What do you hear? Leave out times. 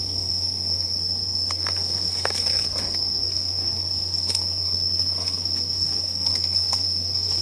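Night insects trilling steadily at one high pitch, with a low steady hum underneath and a few faint clicks.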